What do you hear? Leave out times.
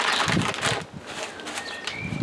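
A plastic pouch crinkling and rustling in bursts as gear is handled and packed into it and into a fabric backpack, with faint bird chirps in between.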